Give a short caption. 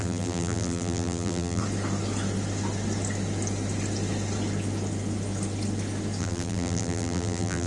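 Aquarium pump running with a steady low hum over a constant trickle of water.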